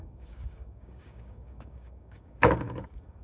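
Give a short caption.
Wooden lid and hinged doors of a slatted trash can enclosure being handled and shut: a series of light knocks and clicks.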